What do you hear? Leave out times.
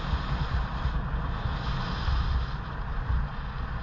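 Wind buffeting the microphone of a moving e-bike, over the rumble and crunch of its tyres rolling on a gravel and dirt track, with a few sharp ticks of stones.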